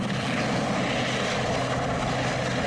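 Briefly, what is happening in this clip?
Westland Sea King HAS.5 helicopter hovering low and close, its main rotor and twin Gnome turboshaft engines running loud and steady.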